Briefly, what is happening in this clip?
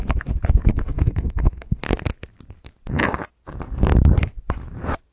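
Plastic syringes worked right at the microphones: a fast run of small plastic clicks and scratches from the plungers and barrels, broken by short pauses.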